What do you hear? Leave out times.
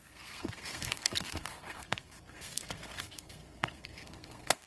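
Plastic and cardboard toy packaging crinkling and rustling as it is handled and cut with scissors to free a fur tail and small figure from their ties, with scattered sharp clicks and snips.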